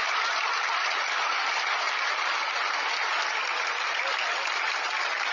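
Audience applauding in a dense, even wash of clapping, loudest at first and easing slightly.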